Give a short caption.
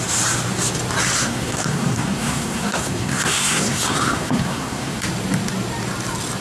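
Hands handling and sliding cardstock on a table.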